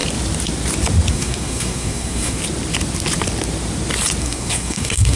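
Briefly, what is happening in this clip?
Slime being squeezed and stretched by hand, making quiet sticky clicks and crackles.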